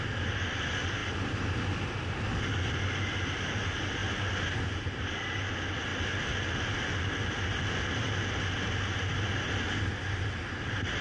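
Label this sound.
wind noise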